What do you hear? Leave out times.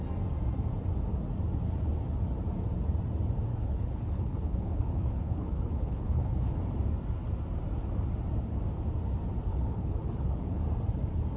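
Steady low rumble of road and engine noise heard inside a car cruising at highway speed.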